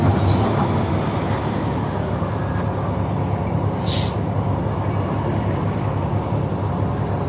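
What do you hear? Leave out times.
Steady low drone of heavy diesel machinery.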